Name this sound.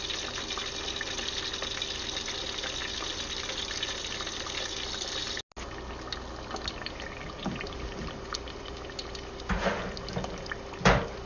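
frying oil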